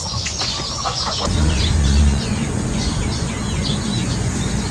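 Birds chirping repeatedly, with a low rumble that is loudest about two seconds in.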